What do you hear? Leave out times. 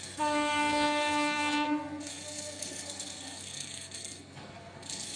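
An approaching train sounds its horn.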